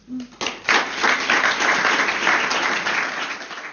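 Audience applauding. The clapping starts about half a second in and fades away near the end.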